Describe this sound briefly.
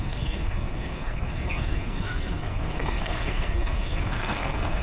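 Steady high-pitched drone of insects in the surrounding grass and trees.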